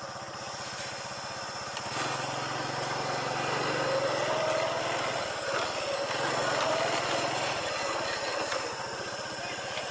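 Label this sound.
vehicle engine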